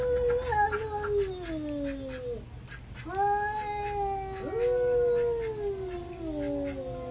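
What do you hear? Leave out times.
Two domestic tabby cats yowling at each other in a face-off.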